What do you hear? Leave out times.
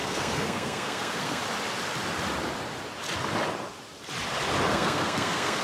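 Small sea waves washing up on a sandy beach.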